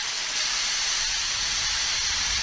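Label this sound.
air brake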